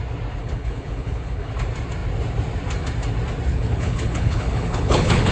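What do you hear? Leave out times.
Diesel freight train passing.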